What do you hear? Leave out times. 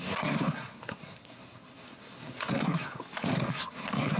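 Two-stroke chainsaw being pull-started.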